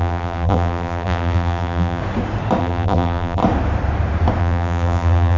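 Stylus pen tapping and drawing on the glass screen of an interactive touch display: several light, scattered taps over a low steady hum.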